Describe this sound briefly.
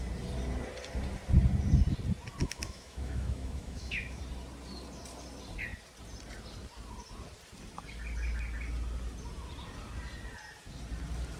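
Birds chirping in the background: short falling chirps and quick trains of high ticks.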